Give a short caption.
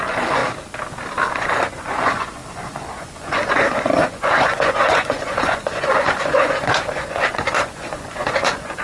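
Glossy black Hunter rubber wellington boots being squeezed, bent and rubbed by hand: the rubber squeaks and creaks in irregular bursts with short pauses.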